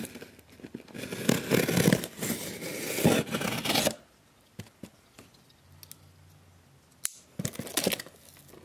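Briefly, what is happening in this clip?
Packing tape on a cardboard box being slit and torn with a small knife, and the cardboard flaps pulled open and rustling, in irregular bursts with quiet pauses between.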